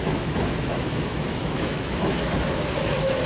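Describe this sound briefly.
Kintetsu electric commuter train pulling out of the station.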